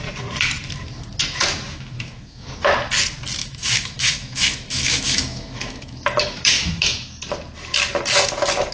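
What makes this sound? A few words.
ratchet wrench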